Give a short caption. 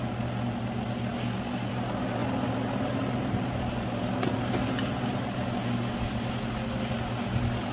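Ripe plantain slices frying in shallow oil in a nonstick pan, a steady sizzle under a constant low hum.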